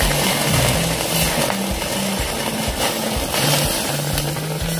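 Turban shells grilling over a charcoal shichirin, the juices inside the shells sizzling and bubbling as a steady hiss, with small scattered crackles.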